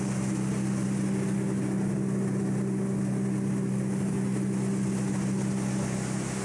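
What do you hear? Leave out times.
Sawdust grinder machine running with a steady hum.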